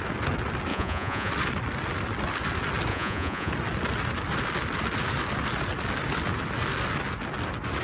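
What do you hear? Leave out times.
Steady rushing road and wind noise from a vehicle driving along a paved road at speed, even throughout.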